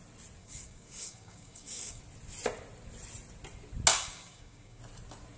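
Large kitchen knife slicing through watermelon rind and flesh in several short rasping strokes, with a sharp click in the middle. A louder sharp knock follows about three and a half seconds in, as the blade or a piece hits the wooden chopping board, then a couple of light clicks.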